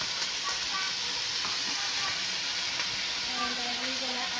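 Raw chicken feet frying in hot oil in an enameled cast-iron pot: a steady, dense sizzle, with a few light clicks as the pieces settle.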